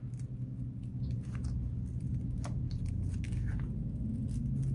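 Plastic opening pick sliding under the cracked back glass of a Samsung Galaxy S9 Plus, tearing through the adhesive: faint scattered crackles and ticks, growing more frequent toward the end, over a low steady hum.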